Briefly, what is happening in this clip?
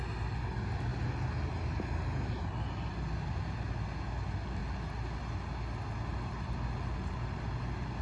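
A camp stove burner running with a steady roar as water heats for cooking.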